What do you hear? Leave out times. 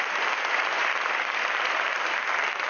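Conference audience applauding steadily, with dense clapping throughout.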